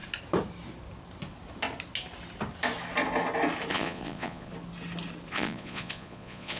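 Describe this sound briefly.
Irregular clicks, knocks and light rattles of metal and plastic lock parts being handled and pushed into place inside a car door while the lock and door-handle linkage rod are refitted, with a few sharper knocks late on.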